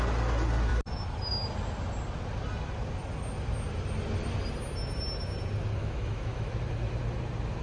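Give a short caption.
City street traffic noise.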